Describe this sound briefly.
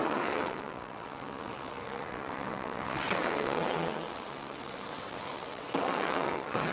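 Heavy excavators demolishing a concrete structure.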